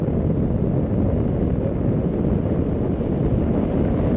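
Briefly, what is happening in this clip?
Airflow of a tandem paraglider in flight buffeting the camera microphone: a steady, dense low rumble of wind noise.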